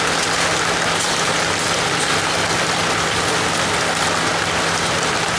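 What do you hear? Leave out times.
Steady rain falling, with scattered individual drops ticking on hard surfaces and a faint steady low hum underneath.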